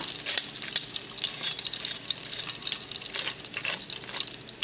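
Breaded salmon pieces sizzling and crackling in a wire deep-fryer basket hung just above the hot oil to drain: a fizz that thins out after the start, with many irregular sharp pops. The crackle is the sound of the fully fried, crunchy coating.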